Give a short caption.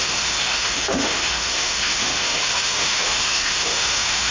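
Okra, sausage and diced tomatoes sizzling steadily in a pot while a wooden spoon stirs them, the spoon knocking lightly against the pot now and then.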